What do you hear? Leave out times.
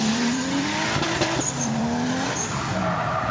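Drift car sliding in circles on paving, its engine revving up and falling back again and again while the tyres squeal and screech in long slides, with sharp short cracks scattered through.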